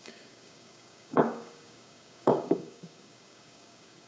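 Sharp knocks of a spoon and a glass being picked up and handled: one hard knock with a brief ring a little over a second in, then a quick cluster of three about a second later.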